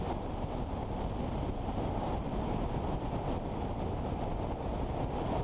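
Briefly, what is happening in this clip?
Steady wind rush over the camera microphone of a motorcycle ridden on the open road, drowning out the engine.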